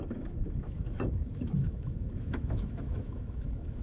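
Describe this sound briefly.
Wind buffeting the microphone over the low wash of sea water against a small open fishing boat, with a few sharp clicks and knocks as a gillnet is hauled in by hand over the gunwale.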